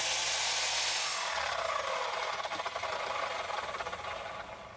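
Electric miter saw's blade cutting through a pine board for about a second, then the motor is released and the blade winds down with a falling whine that fades over the next few seconds.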